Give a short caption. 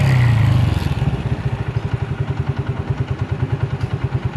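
Honda CG 125's single-cylinder four-stroke engine revved with the throttle: several quick blips.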